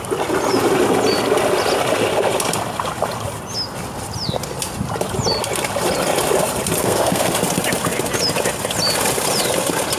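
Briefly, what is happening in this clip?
Wet fishing keepnet and weigh sling being handled as a catch is tipped out for weighing: mesh rustling, water splashing and dripping, and fish flapping.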